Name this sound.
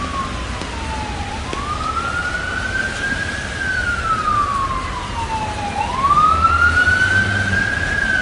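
siren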